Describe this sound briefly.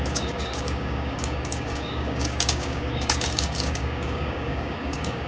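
A scattered, irregular run of light clicks over a steady low hum.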